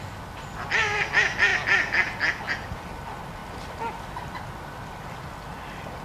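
A flock of American flamingos honking: a quick run of about eight calls between about one and two and a half seconds in, then a few faint single calls.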